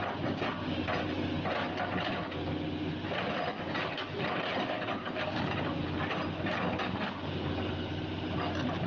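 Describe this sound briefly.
Hydraulic excavator's diesel engine running steadily while its bucket repeatedly chops and crunches into a felled oil palm trunk and fronds, breaking the trunk into chips, with frequent sharp cracks and snaps of splitting wood.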